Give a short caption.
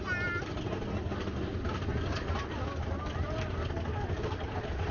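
Big Thunder Mountain Railroad mine-train roller coaster rumbling along its track, with riders whooping.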